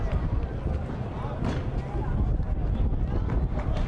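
Outdoor street basketball game from courtside: indistinct voices of players and spectators over a low rumble of wind on the microphone, with a few sharp knocks, the clearest about one and a half seconds in.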